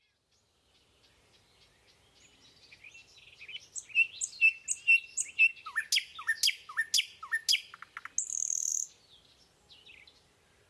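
Songbirds singing, faint at first, then a loud run of repeated sharp chirps about two a second, followed by a short high buzzy note, then only faint calls.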